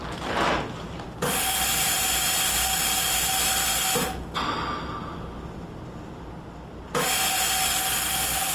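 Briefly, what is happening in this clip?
Bird Mark IPPB ventilator delivering two machine breaths.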